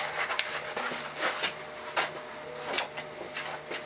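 Light clicks and rustling of a 3D-printed plastic chest plate and its straps being handled and pressed into place while worn, over a faint steady hum.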